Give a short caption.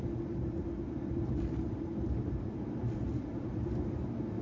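Road and engine noise of a truck driving at highway speed, heard from inside the cab: a steady rumble with a held hum that drops out and returns a few times.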